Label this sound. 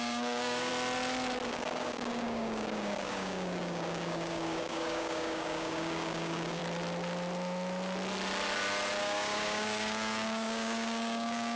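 car engine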